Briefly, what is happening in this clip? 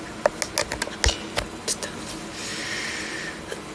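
Handling noise from a phone being set up.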